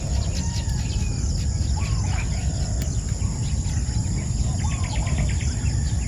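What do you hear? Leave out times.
Outdoor ambience: a steady high-pitched insect drone with birds calling now and then, over a low steady rumble.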